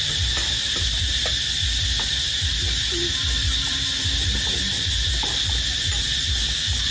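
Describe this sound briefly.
Steady chorus of insects, crickets or similar, trilling at two high pitches over a low rumble, with a few faint short calls.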